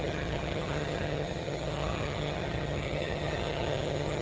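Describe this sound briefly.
A steady low rumble with a constant hum underneath, unchanging throughout.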